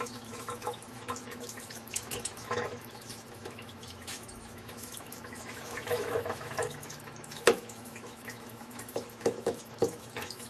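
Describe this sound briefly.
Kitchen tap running into a stainless steel sink as raw chicken and a knife are rinsed under the stream, with splashing and scattered knocks from the handling.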